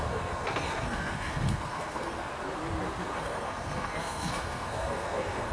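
A single sharp click about half a second in, a minigolf putter striking the ball, followed by a softer knock. Steady low wind rumble on the microphone runs under it.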